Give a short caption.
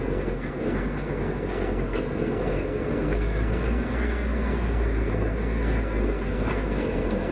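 Manual 4WD's engine pulling steadily in first gear low range as it climbs a steep hill, heard from inside the cab. The low engine note swells and eases as the load changes.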